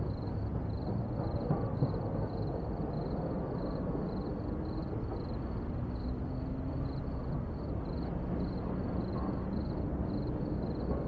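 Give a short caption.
Steady low outdoor street ambience, a distant traffic rumble, with a faint high pulsing repeated at an even pace.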